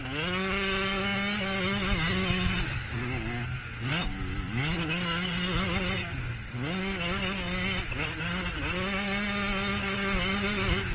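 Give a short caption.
Dirt bike engine running hard at high revs, heard from the rider's helmet. Its pitch drops sharply and climbs back several times as the throttle is rolled off and opened again.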